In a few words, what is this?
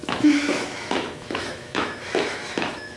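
footsteps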